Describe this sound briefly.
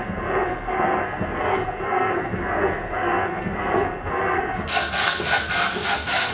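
Stuart No. 9 horizontal model steam engine running, its exhaust and motion beating in a steady rhythm.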